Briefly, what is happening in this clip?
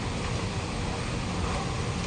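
Kawasaki-CRRC Sifang C151A metro train pulling into a platform and slowing to a stop, a steady low rumble of running gear and traction equipment with faint whining tones.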